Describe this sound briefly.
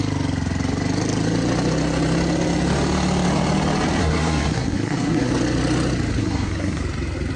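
Motorcycle engine running while riding.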